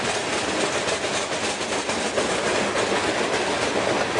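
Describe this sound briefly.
Long freight train of high-sided open-top cars rolling past close by: a steady rumble with rapid wheel clicks over the rail joints.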